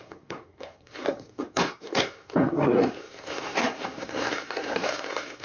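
A white plastic mailer bag crinkling and tearing as hands pull it open, in irregular crackles with a few sharper snaps about two and four seconds in.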